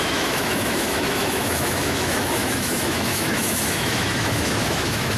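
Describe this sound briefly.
Double-stack intermodal freight train rolling past, the steady noise of its cars' wheels running on the rails.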